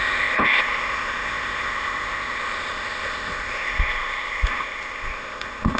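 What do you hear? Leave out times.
Heavy-haul multi-axle trailer rolling along the road, heard from its rear steering position: a steady running hum.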